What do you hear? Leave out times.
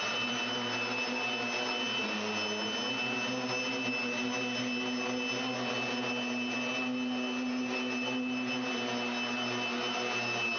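Electric leaf blower powering a homemade hovercraft, running steadily at full speed.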